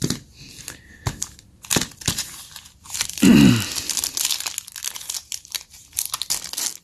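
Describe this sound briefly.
Foil wrapper of a Panini Momentum NFL trading-card pack being torn open and crinkled by hand. It makes a run of short crackles.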